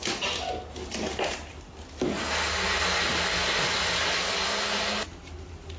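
A parcel's packaging being opened by hand: clicks and crinkling, then a sharp snap and a steady tearing noise about three seconds long that cuts off abruptly.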